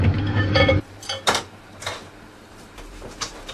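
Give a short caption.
Microwave oven running with a steady hum while a butane lighter burns inside it, with sharp pops and crackles.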